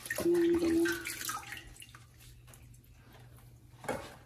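Water splashing and dripping in a stainless steel sink as cooked lasagna noodles are lifted out of a pot of cold water, with a few sharp splashes near the end. A short low steady tone sounds about half a second in and is the loudest thing heard.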